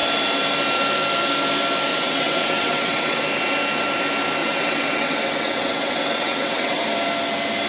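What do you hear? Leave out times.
Vacuum cleaners running: a steady whirring hum with constant high-pitched whine tones, from a stick vacuum pushed over a parquet floor and robot vacuum cleaners working around it.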